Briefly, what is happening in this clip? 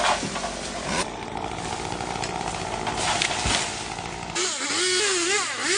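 Chainsaw revving up and down while cutting up a large tree, with engine noise underneath. The sound changes abruptly several times.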